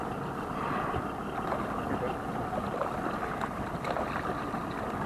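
Steady noise of water and wind on the microphone, with a few small splashes from a hooked bluefish thrashing at the surface beside the boat.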